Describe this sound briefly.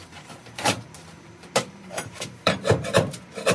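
A pry bar knocking and scraping as a textured cover is levered up off a wooden boat floor, in irregular sharp knocks.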